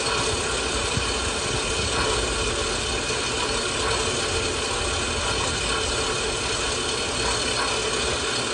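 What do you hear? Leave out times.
WEN 4x6 horizontal metal-cutting bandsaw running steadily through a cut in a metal workpiece, its blade wetted by flood coolant.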